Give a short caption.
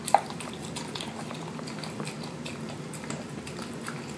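A terrier mix eating canned dog food mixed with kibble from a glass dish, chewing and licking with faint wet, mushy sounds. Small clicks are scattered through it.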